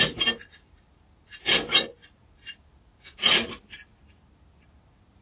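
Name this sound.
metal tools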